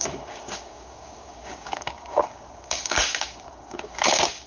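Sharp cracks and snaps as corrugated plastic (Corex) strips, glue-gunned to the boat plug, are pried and broken away by hand, with a loud cluster about three seconds in and the loudest just past four seconds.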